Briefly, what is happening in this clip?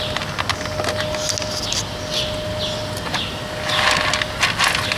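A black kitten crunching dry cat kibble right at the microphone, with many small clicks.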